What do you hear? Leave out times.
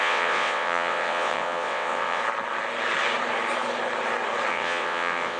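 A Westland Lynx twin-turbine helicopter flying past.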